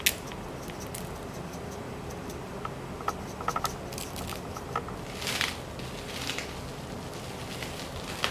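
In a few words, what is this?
kitchen handling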